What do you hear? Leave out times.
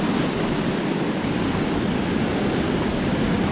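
Ocean surf breaking and washing in a steady rush.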